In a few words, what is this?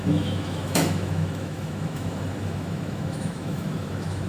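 room tone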